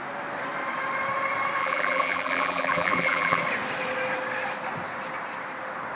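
Small homemade RC catamaran's electric motor whining at speed over the water. It grows louder as the boat passes close by, about one and a half to two and a half seconds in, then fades as the boat runs away. Wind noise on the microphone runs underneath.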